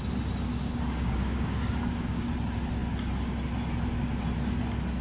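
Steady low drone of a horizontal directional drilling rig's engine running, with an even hum that does not change.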